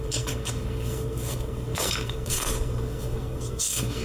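Marker strokes on paper and a paper sheet sliding on a cutting mat: a few short scratchy strokes, the sharpest about halfway through, over a steady faint hum.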